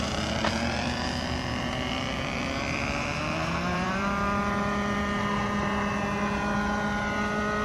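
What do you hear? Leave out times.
Radio-controlled Zlin Z-50 model plane flying, its motor and propeller giving a steady pitched drone.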